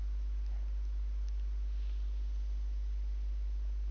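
Steady low electrical hum, a mains-type drone with faint overtones above it, holding at one level.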